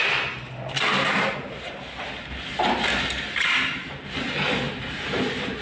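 Hands working on a flexible ribbed aluminium chimney duct: a sharp knock at the start, then several short scraping, crinkling bursts as tape is pulled from its roll and pressed around the joint with the duct's plastic collar.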